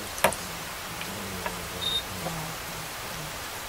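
Whip-finish tool and thread worked at the fly-tying vise: one sharp click about half a second in, then a few faint ticks over quiet room tone.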